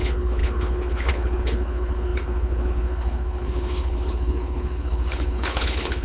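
Gaabor 4.5 L air fryer running: a steady motor and fan hum with a fast flutter in the low end, and a few scattered light clicks.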